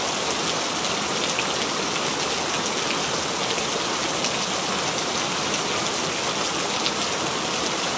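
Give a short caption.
Steady rain falling, an even hiss with a few louder single drops ticking now and then.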